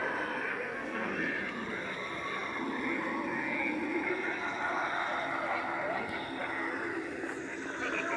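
Indistinct voices with no clear words, steady throughout.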